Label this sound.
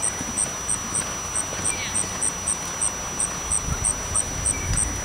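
insect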